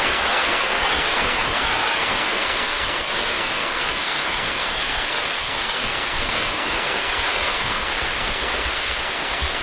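Steady rushing of a mountain stream, with a few faint high chirps and some low bumps in the second half.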